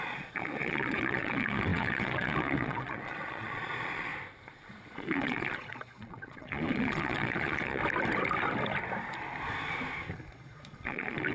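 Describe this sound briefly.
Scuba diver breathing through a regulator underwater.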